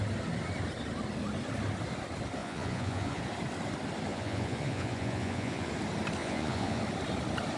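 Sea wind buffeting the phone's microphone in a steady low rumble that surges now and then, with ocean surf breaking underneath.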